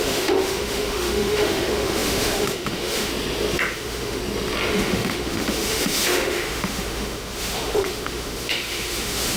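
Scattered sharp slaps and foot stamps of a martial artist performing a kung fu form, about one every second at irregular intervals, heard through a TV speaker over a steady hum and tape hiss.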